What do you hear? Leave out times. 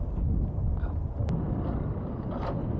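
Alpine coaster sled running down its tubular steel rails: a steady low rumble from the wheels on the track, with a few short clicks and rattles along the way.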